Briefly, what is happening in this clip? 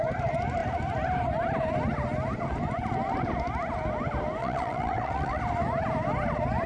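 Police sirens wailing without a break.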